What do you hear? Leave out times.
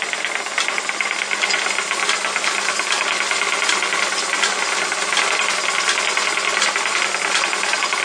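Kromski Symphony spinning wheel running while merino wool is spun, its whirling flyer and bobbin giving a steady, rapid clicking rattle.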